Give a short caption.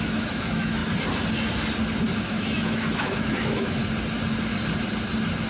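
Mt. Edma Tornado ceiling fan with three plastic blades running at speed, a steady low hum under café room noise.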